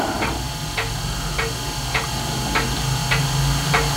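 Steady, regular light ticking, a little under two ticks a second, over a low steady hum.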